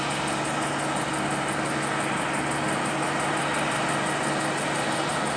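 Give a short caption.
Diesel engine of a Kenworth prime mover hauling an oversize CAT 785C mining dump truck load, running steadily and growing gradually louder as it approaches.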